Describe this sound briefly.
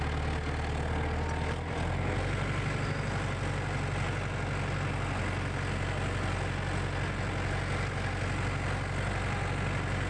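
Farm tractor's diesel engine running steadily at about 1500 rpm, heard from the driver's seat, as the tractor drives over tilled ground.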